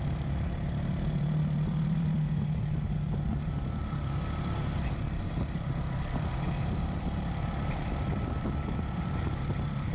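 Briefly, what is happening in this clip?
An ATV engine running steadily at trail speed, heard close up from the machine itself, its pitch swelling slightly a few times.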